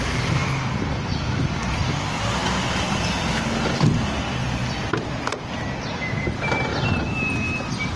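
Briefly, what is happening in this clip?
Street traffic noise.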